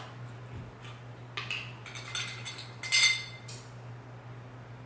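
Metal measuring spoons on a ring clinking together while a baking powder canister is handled, for a few light clicks and clinks. The loudest is a short metallic ring about three seconds in.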